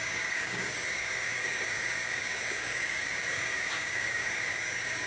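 A steady, even hiss with no change in level, and a faint click about three and a half seconds in.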